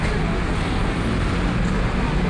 No., Bó'ài St, Yonghe District, New Taipei City - SoundWalk
New Taipei City, Taiwan, 7 December 2012